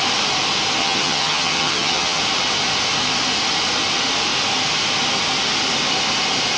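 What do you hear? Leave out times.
Sawmill band saw running and cutting lengthwise through a log, a loud, steady noise.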